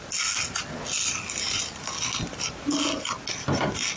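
Fingers squishing and pressing bubbly slime in a plastic tub: faint, irregular crackles and small pops.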